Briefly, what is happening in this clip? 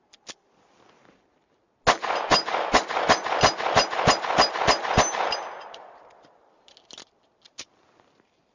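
Ruger LCP II .22 LR pistol firing two rapid strings of shots.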